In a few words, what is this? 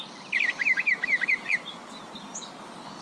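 bird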